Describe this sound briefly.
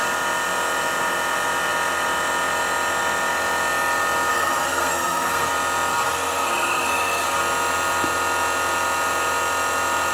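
1/12-scale RC hydraulic excavator's pump and electric motor whining as the boom, arm and bucket are worked at speed.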